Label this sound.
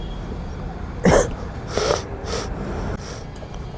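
cough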